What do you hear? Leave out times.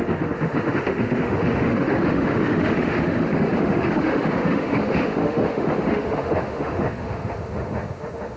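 Passenger train coaches rolling past close by, steel wheels clicking rapidly over the rail joints over a steady rumble.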